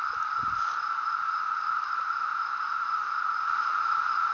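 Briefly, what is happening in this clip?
Chorus of 17-year periodical cicadas (Magicicada): a loud, steady drone at a single pitch that never breaks.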